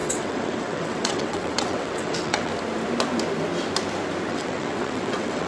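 Steel spoon scraping and tapping on a plate and bowl as chopped onion and spices are pushed into crumbled paneer: a scatter of light clicks over a steady background hiss.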